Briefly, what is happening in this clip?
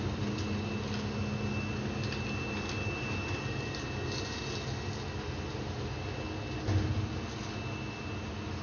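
Vacuum cleaner motor running steadily, a low drone with a thin high whine.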